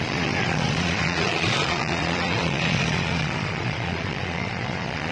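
Steady rush of wind and road noise on the microphone of a camera carried on a moving bicycle, with motor traffic underneath; it cuts off abruptly just before the end.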